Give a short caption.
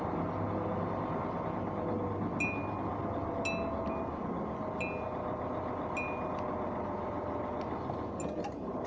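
Vehicle running along a rough, rutted dirt track: steady engine and road rumble.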